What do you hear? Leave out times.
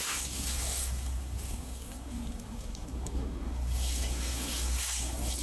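Footsteps crunching and rustling through dry grass and brush, in irregular crackles, over a low steady rumble.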